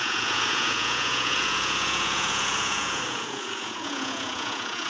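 Engine-driven farm machinery running steadily and loudly, its deep engine note dropping away about three seconds in while the higher machine noise carries on.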